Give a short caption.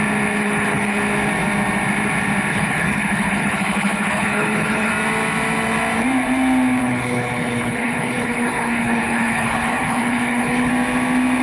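BMW S1000RR's inline-four engine running hard at track speed, heard from an onboard camera. Its note holds steady and jumps up or down in pitch in a few sudden steps.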